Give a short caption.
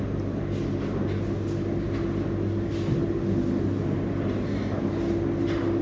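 Ipso WE165 35 lb commercial washer on its wash cycle: the drum turning with bed linen tumbling inside, under a steady machine hum with scattered knocks and clicks.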